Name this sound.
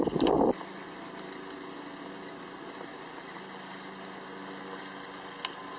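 wind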